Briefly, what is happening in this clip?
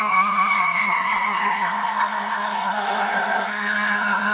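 Several fire apparatus sirens sound together as a funeral salute, in overlapping rising and falling wails broken by fast yelps. A low air horn joins in long blasts several times.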